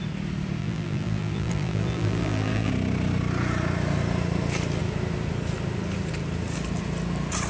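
Low engine rumble of a motor vehicle passing, swelling to its loudest about three seconds in and then easing off. A few sharp clicks come in the second half.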